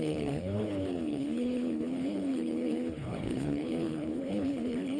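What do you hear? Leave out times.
A KTM MX2 motocross bike's engine, heard close up from the rider's helmet, racing flat out, its pitch climbing and falling again and again with the throttle.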